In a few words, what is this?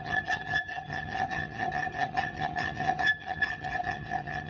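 file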